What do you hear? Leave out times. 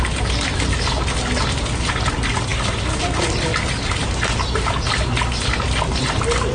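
Small fountain trickling and splashing steadily into a shallow pond.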